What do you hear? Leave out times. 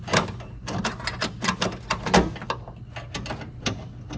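Quick, irregular clicks and rattles of a release cable and its plastic clips being handled against the sheet-metal inner frame of a Honda Civic trunk lid.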